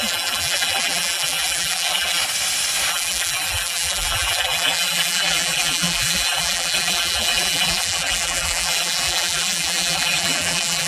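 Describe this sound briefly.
Plasma cutter arc hissing steadily as it cuts through a nut on a bulldozer blade's cutting-edge bolt.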